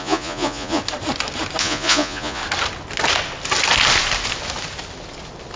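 Hand saw cutting through a dry deadwood branch in quick, even strokes. About four seconds in the branch gives way with one loud crack, and then the sawing stops.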